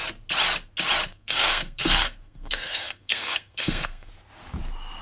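Cordless drill with a thin bit boring a small hole into the top of a Harley-Davidson Milwaukee-Eight dipstick handle, the hole for a vent tube. The drill runs in short bursts about twice a second for about four seconds, then gives a quieter steady whir near the end.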